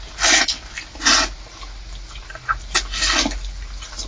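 A person eating boiled crawfish close to the microphone: four short, faint sucking and slurping noises as the meat is pulled from the shells.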